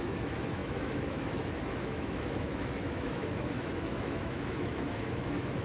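Large vintage multi-cylinder vertical stationary diesel engine running steadily, a dense, even mechanical beat.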